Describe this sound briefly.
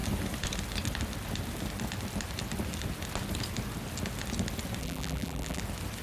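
Steady rain falling, mixed with the crackling of a wood fire.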